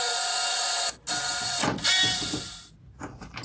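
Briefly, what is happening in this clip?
Cordless drill drilling holes into a steel frame.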